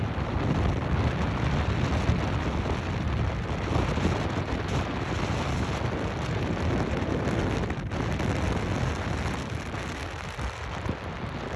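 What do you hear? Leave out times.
Steady rushing hiss of a car's tyres on snow- and slush-covered road, with wind noise, heard while driving.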